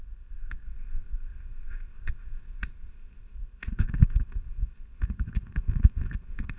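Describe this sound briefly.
Mountain bike riding down a rough dirt-and-gravel downhill trail: wind rumbling on the camera microphone, with tyre crunch and sharp knocks and rattles from the bike.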